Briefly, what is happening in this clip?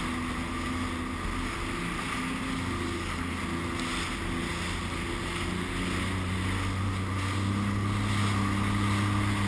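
Sea-Doo RXT 260iS jet ski with its supercharged Rotax engine, running slowly over choppy water with a splashing wash.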